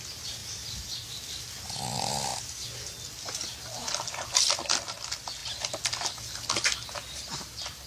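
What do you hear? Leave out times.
Pug snoring.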